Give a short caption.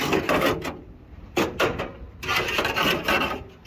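Rusty sheet-metal pieces of a Ford Cortina Mk4's inner wing being moved by hand, scraping and knocking against each other in four separate bursts.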